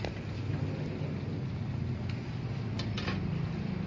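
Fish sizzling over a charcoal grill, with a few sharp crackles and pops near the start and about three seconds in, over a low steady hum.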